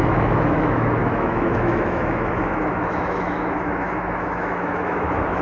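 Steady low background rumble with a faint hum, fading slightly, with no distinct sounds standing out.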